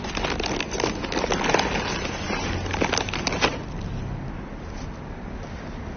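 Plastic bag of cat food crinkling and rustling as it is handled, a dense run of sharp crackles that stops after about three and a half seconds.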